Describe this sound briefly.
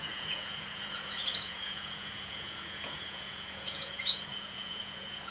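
Small munias (emprit) chirping in an aviary.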